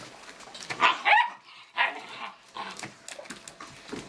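Great Dane puppies barking while play-wrestling: a quick pair of high barks about a second in, then another a moment later.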